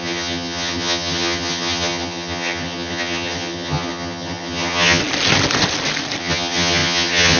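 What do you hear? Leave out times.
Honeybees from a disturbed wild colony buzzing in a steady drone, with leaves, twigs and the net veil rustling and crinkling close to the microphone.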